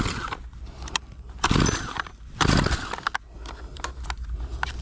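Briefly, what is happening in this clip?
Stihl two-stroke brush cutter being readied and pull-started.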